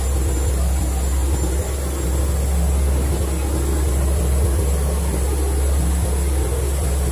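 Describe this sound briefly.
Boat engine running with a steady low drone while the boat is under way.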